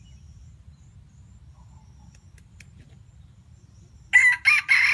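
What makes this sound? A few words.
rooster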